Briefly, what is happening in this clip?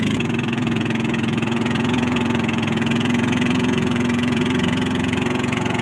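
Small boat engine running steadily at a constant speed, a low even drone.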